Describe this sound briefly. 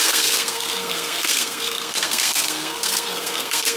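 Upright vacuum cleaner running on a rug with a steady motor whine.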